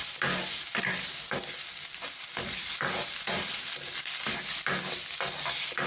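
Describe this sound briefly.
Sliced onion and vegetables sizzling in oil in a frying pan while a wooden spoon stirs them, knocking and scraping on the pan.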